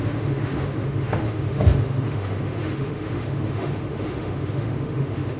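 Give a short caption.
A wooden spoon stirring macaroni and grated cheese in a nonstick pan: a few soft scrapes and knocks.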